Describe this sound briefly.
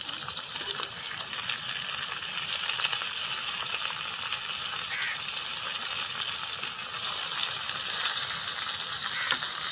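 Masala-coated chicken pieces sizzling as they fry in hot oil in an aluminium pan on a portable gas burner.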